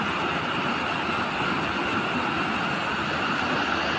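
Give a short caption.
Muddy floodwater rushing in spate through a city storm-water channel after heavy rain: a steady, loud, continuous rush of turbulent water.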